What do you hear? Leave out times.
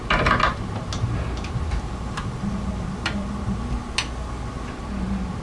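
Scattered small plastic and metal clicks and taps as an audio cable plug is pushed into a CD player's socket and the chassis is handled.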